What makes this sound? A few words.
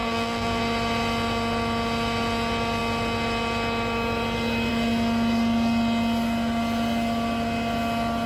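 ground power unit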